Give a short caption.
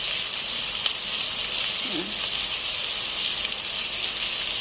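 Onion, garlic, ginger and chili sautéing in hot oil in a metal pot, a steady sizzle. A wooden spatula stirs through it, scraping and knocking against the pot with scattered short clicks.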